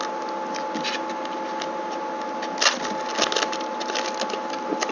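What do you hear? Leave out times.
Foil wrapper of a Pinnacle hockey card pack crinkling and crackling as it is torn open by hand.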